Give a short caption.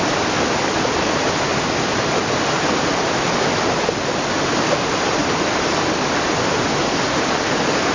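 Flowing stream: a steady, even rush of water that holds the same level throughout.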